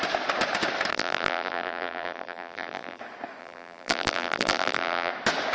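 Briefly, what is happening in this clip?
Fireworks display.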